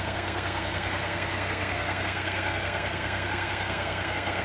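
Fiat Ghazi 75 hp tractor's diesel engine idling steadily, with an even, unchanging beat.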